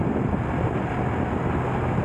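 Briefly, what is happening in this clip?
Motorcycle engine running steadily at cruising speed, a constant low drone, with wind rushing over the microphone.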